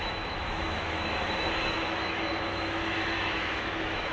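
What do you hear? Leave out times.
Boeing 747-400's four jet engines running at high power during the takeoff roll.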